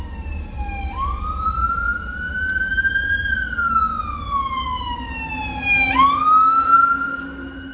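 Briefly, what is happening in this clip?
Ambulance siren wailing.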